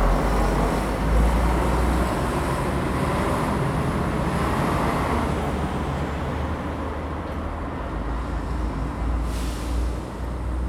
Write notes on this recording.
In front of the convenience store, Traffic Sound, Very hot weather, Zoom H2n MS+XY